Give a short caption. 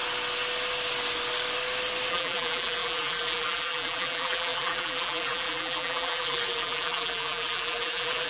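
Electric angle grinder with a 4-inch cup wheel grinding the face of a flour-mill stone, dressing (roughening) its grinding surface. It runs continuously: a steady whine that wavers slightly in pitch over a harsh, gritty hiss from the stone.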